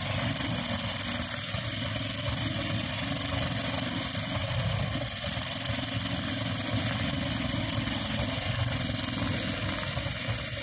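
Sewing machine running steadily at speed, its needle stitching rapidly through denim to darn a worn-through crotch; it begins to wind down near the end.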